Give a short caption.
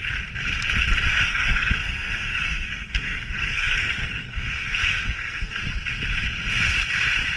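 Skis scraping over icy, hard-packed snow through a run of mogul turns: a hissing scrape that swells and fades with each turn, over a low rumble from wind and bumps.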